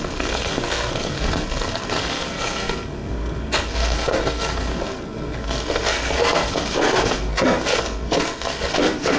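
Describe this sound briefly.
A cat wrestling and kicking a plush toy: soft rubbing and rustling.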